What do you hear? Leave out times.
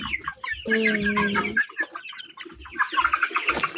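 Chickens clucking, several birds calling at once in quick, overlapping clucks, with a few longer, lower drawn-out calls among them.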